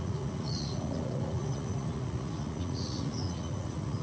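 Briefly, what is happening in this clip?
Insects calling from mangrove trees.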